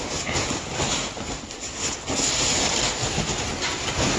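Plastic bag rustling and crinkling as a mask is lifted and pulled out of it, loudest about two and a half seconds in.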